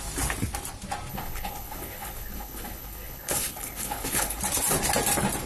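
Ferret lapping water from a plastic bowl: a faint, irregular run of small clicks, with a louder knock about four and a half seconds in.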